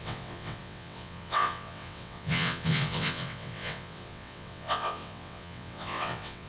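Small plastic sewing clips being snapped onto the edge of layered fabric: scattered quiet clicks with handling noise, a quick run of them about two and a half to three seconds in.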